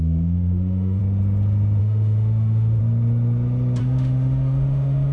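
Mazda Miata's four-cylinder engine heard from inside the cabin, pulling under light acceleration with a slow, steady rise in pitch as the revs climb from about 2,000 to about 3,500 rpm.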